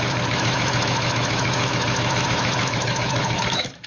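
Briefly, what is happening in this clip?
Brother FS101 computerized sewing machine sewing a straight stitch: an even motor hum with a quick, regular ticking of the needle.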